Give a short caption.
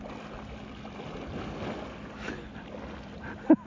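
Gentle water lapping and wind noise around a paddleboard on calm water.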